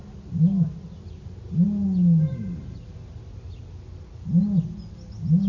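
Male ostrich booming: two short, low booms followed by a longer drawn-out boom that sinks slightly in pitch, then after a pause two more short booms near the end.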